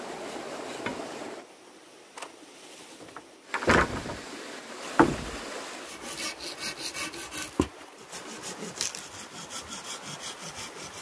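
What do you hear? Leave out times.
Hand work on wood: sharp single knocks, a run of quick repeated strokes like sawing or rubbing, and stretches of steady rustling noise between them.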